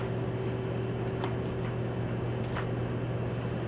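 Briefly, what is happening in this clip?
Steady low room hum, with a few faint, brief strokes of a marker drawing short lines on a whiteboard.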